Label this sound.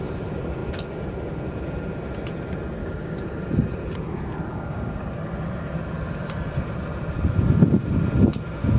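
freight train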